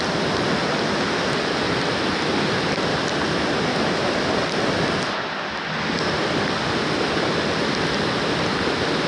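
Steady rush of a mountain trout stream's riffles mixed with heavy rain falling on the water, with scattered faint ticks. The sound dips slightly for a moment about halfway through.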